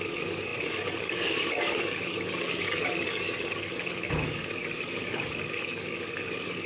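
Tomato and onion masala sizzling as it fries in a pressure cooker, a metal ladle stirring and scraping against the pot with a few light clinks. There is a soft low knock about four seconds in.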